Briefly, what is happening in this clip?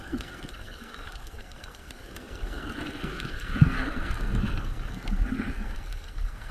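Muffled underwater noise picked up through a GoPro's waterproof housing.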